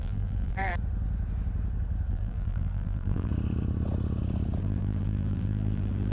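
Harley-Davidson Road King's V-twin engine idling at a stop, then taking throttle and pulling away about three and a half seconds in, its engine note filling out as the bike gets under way.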